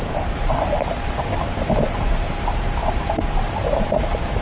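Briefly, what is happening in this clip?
Underwater sound heard through a submerged camera: irregular muffled knocks and clicks over a faint steady hiss.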